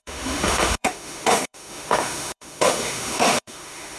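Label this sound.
pop-it toy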